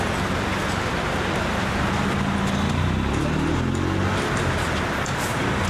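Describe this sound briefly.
City street traffic.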